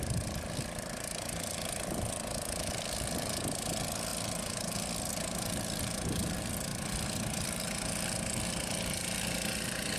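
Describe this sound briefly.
Outboard motors of small fishing boats running steadily over the noise of breaking surf.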